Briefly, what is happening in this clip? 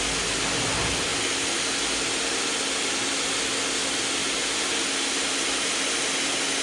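Handheld hair dryer running steadily: a constant rush of air with a steady hum.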